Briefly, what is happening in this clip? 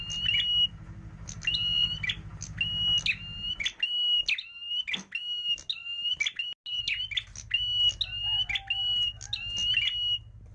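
Ashy tailorbird (prenjak merah) singing.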